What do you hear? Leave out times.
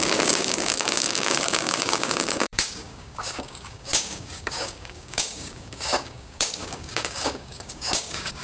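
Hand hammer striking a red-hot cleaver blade of plough-disc steel on an anvil.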